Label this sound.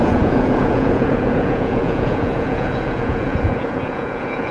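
diesel locomotive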